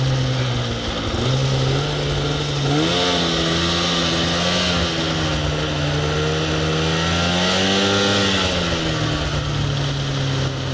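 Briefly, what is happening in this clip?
Snowmobile engine running hard through deep snow, its pitch rising and falling repeatedly as the throttle is worked, with a steady rush of wind and snow noise over it.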